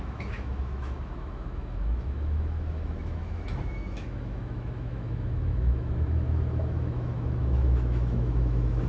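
Casablanca Wailea ceiling fan running steadily, its airflow buffeting the microphone with a low rumble over a faint motor hum, with a few light clicks.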